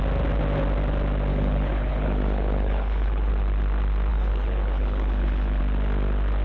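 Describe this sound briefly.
Arfun 90 mm FPV racing quadcopter's motors heard through its onboard video-transmitter microphone: a loud, steady electrical buzz with a whine that wavers in pitch as the throttle changes.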